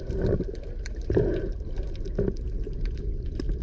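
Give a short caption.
Muffled underwater noise picked up through a camera's waterproof housing: a steady low rumble of water moving past.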